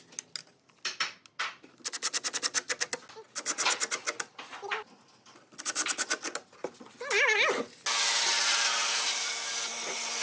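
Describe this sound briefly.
Cordless impact driver hammering screws through concealed cabinet hinge plates into a wooden door, in several short bursts of rapid clicking.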